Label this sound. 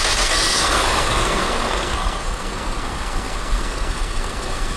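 car engine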